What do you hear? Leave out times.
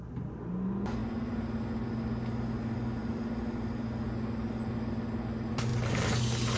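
A countertop oven gives a short beep and starts up with a steady hum.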